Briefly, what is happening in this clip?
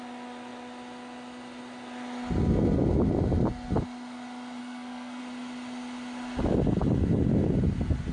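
Airmade iFAN handheld fan running with a steady motor-and-blade hum.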